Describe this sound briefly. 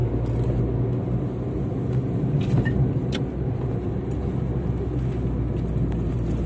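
Car engine and tyre noise heard from inside the cabin while driving, a steady low hum with a few faint light clicks.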